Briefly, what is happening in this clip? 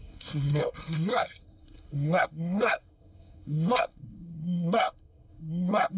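Hand-blown goose call sounding a string of honks, each note starting low and breaking upward into a sharp honk.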